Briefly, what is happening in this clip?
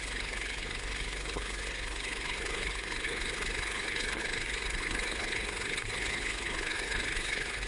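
Go-kart engine running as the kart is driven around the track, heard from a camera mounted on the kart, with a steady low rumble beneath.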